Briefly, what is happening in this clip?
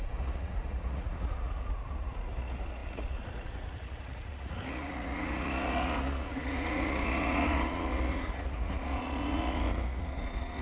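KTM 790 Adventure's 799 cc LC8c parallel-twin engine heard from the moving bike under heavy wind rumble.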